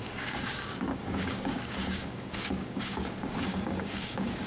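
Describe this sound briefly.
Paper towel rubbing over the painted base of a statue, wiping a wet paint wash on and off in many short, irregular scratchy strokes.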